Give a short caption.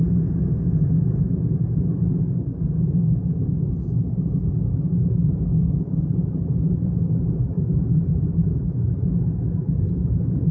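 Steady low road rumble inside a moving car.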